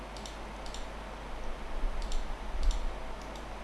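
A few scattered computer mouse clicks over a faint steady low hum.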